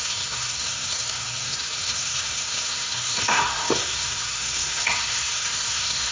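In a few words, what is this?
frying food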